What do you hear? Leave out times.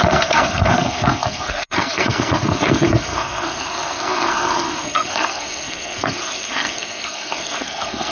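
Water splashing and sloshing in shallow muddy water as someone wades and gropes with hands and a hand net.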